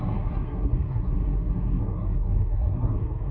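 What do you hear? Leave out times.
Jaguar F-Type's engine and road noise heard from inside the cabin while lapping a race track, running hard at fairly steady revs.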